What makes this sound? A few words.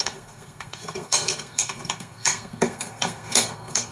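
screw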